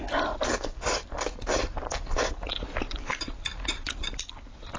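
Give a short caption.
Close-up mouth sounds of a person eating spaghetti: chewing, with many quick wet clicks and crunches.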